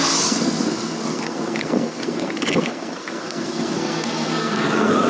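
Road vehicles passing by, their rushing noise swelling and fading, with a few light clicks and knocks around the middle.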